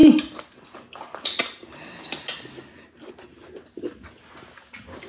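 Close-miked chewing of a crunchy hard-shell taco, with a few sharp crunches about one and a half and two and a half seconds in and fainter chewing after. A short voiced murmur comes right at the start.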